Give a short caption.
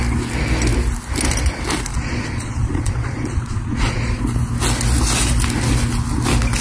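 A filly grazing.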